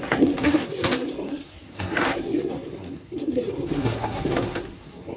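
Domestic pigeons cooing in a loft, in repeated phrases of about a second each, with a few short sharp wing flaps among them.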